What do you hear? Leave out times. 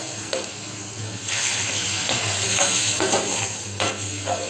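Hot sugar syrup poured into roasted semolina in a hot pan, sizzling and hissing as it hits, while a metal spoon stirs and clicks against the pan.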